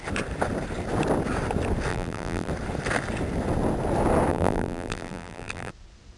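Wind rumbling on the microphone with scattered sharp clicks, which drops away suddenly about five and a half seconds in.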